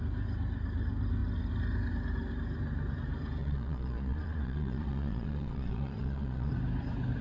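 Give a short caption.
Steady low rumble of CSX diesel freight locomotives approaching at a distance with a westbound manifest train.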